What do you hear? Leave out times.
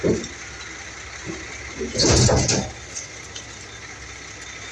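Scattered knocks and clicks of light-fixture parts being handled by hand.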